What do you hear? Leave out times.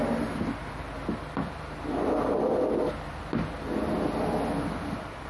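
Chalk drawing on a blackboard.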